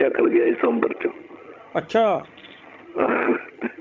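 A caller's voice over a telephone line, speaking in short phrases with pauses between them, the sound thin and cut off at the top like a phone call.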